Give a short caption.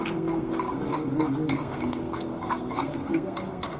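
Eating sounds: chewing with many small, sharp mouth clicks, mixed with chopsticks and tableware clicking against dishes, over a faint low steady hum.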